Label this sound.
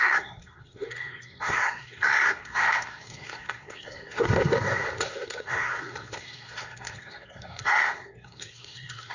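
crow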